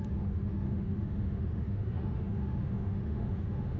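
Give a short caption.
Steady cabin roar of a Boeing 787 in its climb after takeoff, engine and airflow noise heard from a window seat over the wing.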